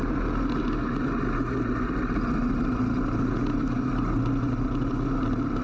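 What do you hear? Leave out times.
Racing kart engine running steadily at speed, heard from on board the kart.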